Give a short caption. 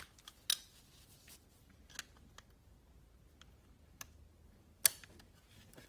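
A small metal tool working at the piston-pin circlips of an old diesel piston, making scattered sharp metallic clicks.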